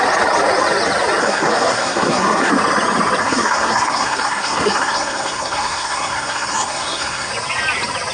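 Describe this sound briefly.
Steady chorus of frogs and insects, many even, held tones together.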